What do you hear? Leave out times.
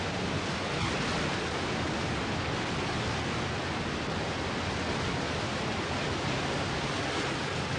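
Thunderous roar of the Nile's waterfall, forced through a rock gorge only a few metres wide, with spray and white water churning below.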